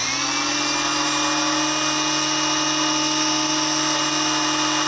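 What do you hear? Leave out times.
Align T-Rex 250 electric RC helicopter spooling up.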